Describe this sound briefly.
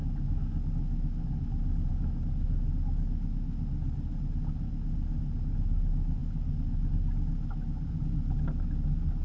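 Small open fishing boat under way with several rods set out.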